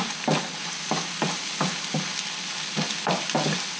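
Eggs and date paste sizzling in a frying pan while a utensil stirs them, scraping and knocking against the pan in repeated, irregular strokes, about three a second.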